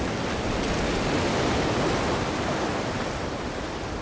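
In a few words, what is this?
rain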